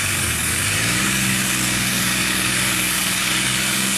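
Engines of a modified tractor-pulling tractor running at the start line, speed stepping up about a second in and then holding steady, with a strong hiss over the top.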